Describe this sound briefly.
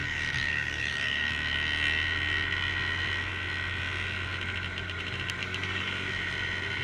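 Off-road vehicle engine running steadily at trail-riding speed, a constant drone with little change in pitch.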